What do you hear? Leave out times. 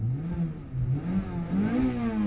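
Car engine and road rumble heard from inside the cabin while driving fast.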